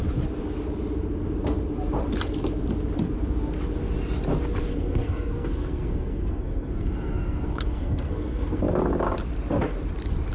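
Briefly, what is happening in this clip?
Steady low hum of the fishing boat's machinery.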